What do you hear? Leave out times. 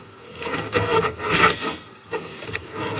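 Hand tap being turned through a drilled hole in a cast-iron Ford FE engine block, cutting threads with irregular scraping, creaking and sharp clicks, backed off now and then so the tap doesn't bind.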